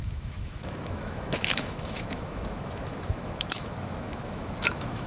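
Dry firewood being handled: a steady crunching rustle broken by several sharp snaps and cracks of thin sticks.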